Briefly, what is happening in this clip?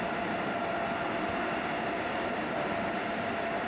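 ICE 3 high-speed train standing at a platform, its on-board equipment humming steadily with a few held tones.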